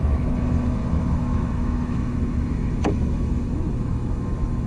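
A boat's motor running steadily with a low hum, and a single sharp click about halfway through.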